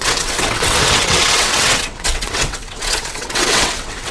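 Subway sandwich's paper wrapper crinkling and rustling as it is unfolded by hand, busiest in the first couple of seconds.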